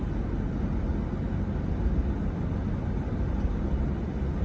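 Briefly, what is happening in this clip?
Car engine and road noise heard from inside the cabin while driving.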